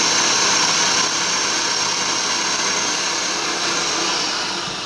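Spindle of a Prototrak TRM CNC bed mill running, a steady motor whine with a strong high hiss, slowly dying away from about a second in.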